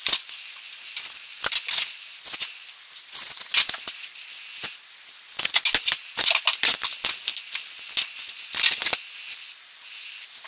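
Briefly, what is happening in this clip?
Light, high clicks, taps and short scrapes of a steel rule, metal square and pencil handled against a wooden knife block, coming in irregular clusters with quiet gaps between.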